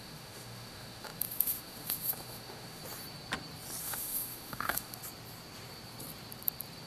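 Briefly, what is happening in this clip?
Scattered light clicks and knocks as hands unscrew an engine's oil filler cap and set a plastic funnel in the filler hole, over a steady high-pitched tone in the background.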